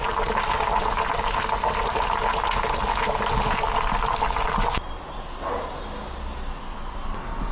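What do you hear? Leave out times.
Kimchi stew bubbling at a full boil in a pot, a dense crackle of small pops and bursting bubbles.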